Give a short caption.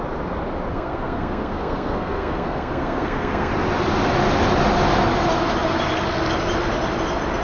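Jet airliner engine noise: a steady rumble that eases off.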